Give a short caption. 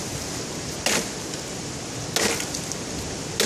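Busse NMFBM chopper, a big convex-edged steel knife, chopping into the limb of a fallen tree.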